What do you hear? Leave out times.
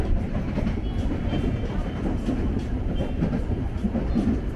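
KRL Commuter Line electric train running on the rails: a steady, loud rumble with faint clicking of the wheels.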